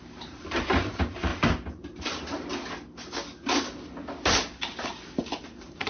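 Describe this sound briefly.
Metal tongs clicking and scraping against a plastic container and bowl as salad is served, in irregular short strokes.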